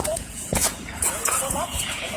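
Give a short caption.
Several people talking indistinctly in the background, over irregular knocks and scuffs of footsteps and a hand-held phone camera being moved.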